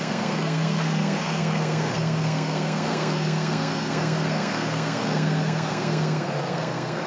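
Diesel train engine running with a steady low drone, easing off a little near the end.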